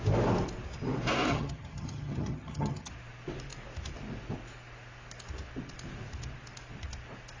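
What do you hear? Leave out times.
Computer keyboard typing: a steady run of light key clicks as the space bar is pressed over and over.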